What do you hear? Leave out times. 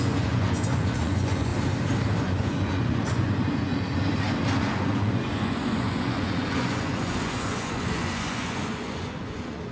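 Double-stack container cars of a BNSF freight train rolling past, steel wheels running on the rails with a steady rumble and clatter.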